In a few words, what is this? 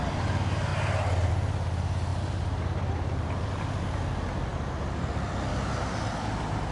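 car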